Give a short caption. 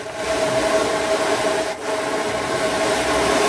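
Ashford drum carder being hand-cranked, its wire carding cloth brushing white mulberry silk onto the batt.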